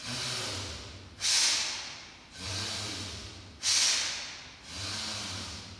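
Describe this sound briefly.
Forceful pranayama breathing through the nose.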